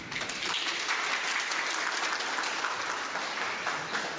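Audience applauding in a hall: many people clapping steadily, in response to the end of a speech.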